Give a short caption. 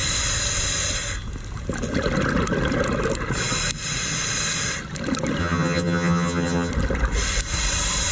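Scuba regulator breathing heard underwater.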